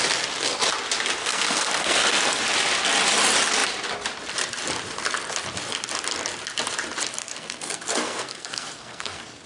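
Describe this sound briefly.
Newspaper wrapping being pulled off a chrome grille and crumpled.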